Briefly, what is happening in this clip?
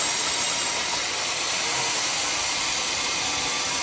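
Homemade band sawmill running steadily, its blade cutting lengthwise through a teak log, with a faint steady whine.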